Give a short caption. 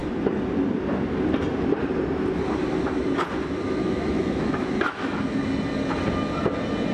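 Tatra KT8D5.RN2P articulated tram rolling slowly past over a temporary surface crossover (California switch). Its wheels clack repeatedly over the switch and track rails above a steady rumble that grows louder as it nears, with a brief faint squeal now and then.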